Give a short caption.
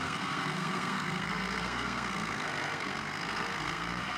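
Farm tractor's diesel engine working under load as it pulls a trolley full of soil up a mound of loose earth, its pitch wavering.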